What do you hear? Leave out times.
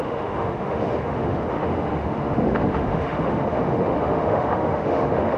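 Steady rushing noise of a mountain bike rolling along dirt singletrack: wind on the camera microphone mixed with tyres running over dirt and small rocks, with a few faint clicks and rattles from the bike.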